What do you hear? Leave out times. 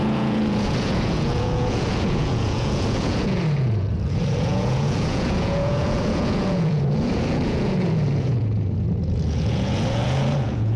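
Chevrolet Caprice demolition derby car's V8, with open header pipes through the hood, revving up and down over and over. It is very loud at the roof microphone.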